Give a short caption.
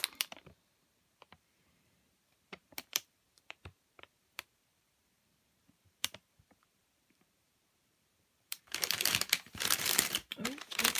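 Clear plastic bags around model-kit parts runners crinkling as they are handled.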